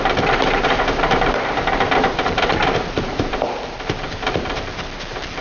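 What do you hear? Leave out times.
Damp moulding sand being worked by hand and packed into a wooden casting flask with a wooden hand rammer: rustling and scraping of sand, with irregular sharp knocks as the rammer strikes.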